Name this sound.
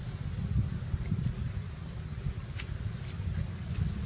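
insects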